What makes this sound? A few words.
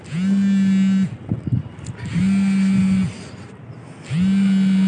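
electric buzz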